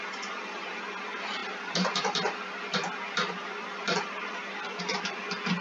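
Typing on a computer keyboard: a quick run of key clicks about one and a half seconds in, a few single keystrokes, then another short run near the end, over faint steady room hiss.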